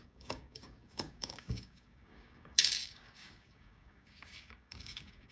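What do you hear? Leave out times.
Small scattered clicks and ticks of a precision screwdriver turning out the screws of a laptop's metal hinge bracket.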